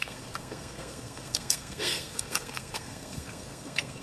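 Close-up eating sounds of chicken feet being eaten by hand: scattered wet lip smacks and chewing clicks, with a short sucking burst about two seconds in.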